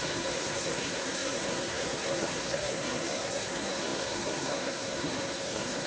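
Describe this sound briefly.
Blown-film extrusion line for biodegradable film running.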